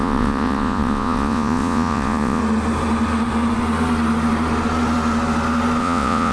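Small motorboat's engine running at speed as the boat planes up the river toward the listener, a steady drone.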